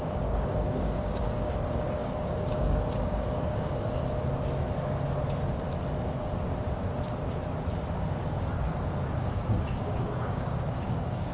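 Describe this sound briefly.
Steady, high-pitched chorus of insects, unbroken throughout, over a low background hum.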